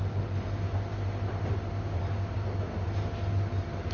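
Espresso Book Machine running during the gluing stage of binding: a steady low mechanical hum with a few faint steady tones above it, no distinct knocks.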